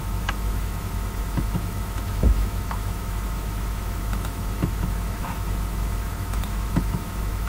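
Computer mouse clicks and keyboard taps, irregular and scattered, with a louder click about two seconds in, over a steady low electrical hum.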